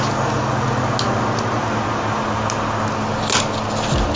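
Scattered small sharp clicks of tools and phone parts being handled at a repair bench, the loudest about three and a half seconds in, over a faint steady hum.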